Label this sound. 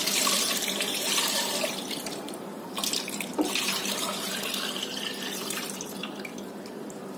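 pouring milk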